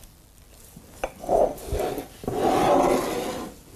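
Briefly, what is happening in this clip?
Handling noise while a dessert is assembled.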